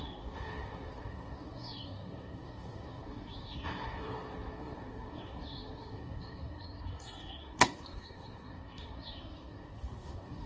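A compound bow is shot once about two-thirds of the way in, giving a single sharp snap as the string is released and the arrow flies.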